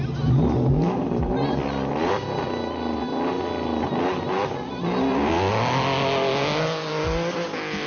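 A straight-piped 2014 Hyundai Genesis Coupe 3.8 V6 revving hard as the car drives past, its engine note climbing and dropping several times. It is loudest a little past the middle.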